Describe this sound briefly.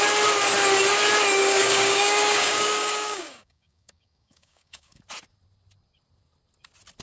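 Bench scroll saw running and cutting through a block of maple.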